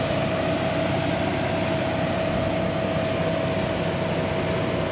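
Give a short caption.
Heavy truck diesel engines running steadily under load as the convoy hauls a very heavy load uphill: a continuous engine drone with a constant whine over it.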